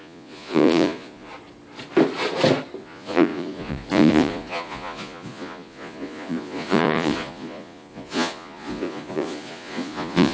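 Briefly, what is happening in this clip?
A golden retriever panting as it plays with a small cardboard box, the box scraping and knocking on the rug in irregular short bursts.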